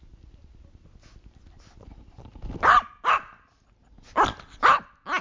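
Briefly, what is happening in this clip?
Dog barking in play.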